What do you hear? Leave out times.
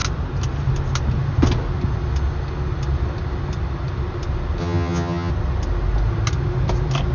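Road and engine noise inside a moving car's cabin.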